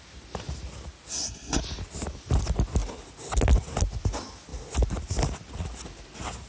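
Irregular soft knocks and rustles, with two sharper knocks about three and a half and four seconds in.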